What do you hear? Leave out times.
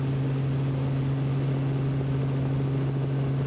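Turbine engines of an offshore race boat running at speed.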